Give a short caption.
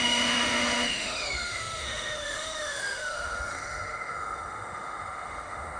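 Nitro RC helicopter (Synergy N5C with an OS 55HZR glow engine) running at a steady, governed headspeed, its engine and rotor tones holding level.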